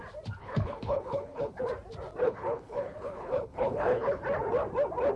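Dogs barking rapidly, the barks coming in quick succession and growing more even through the second half.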